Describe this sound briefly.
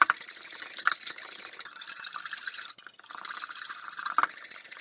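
Wire whisk beating a little liquid in a stainless steel mixing bowl by hand: a fast, continuous scratchy rattle of the wires against the steel.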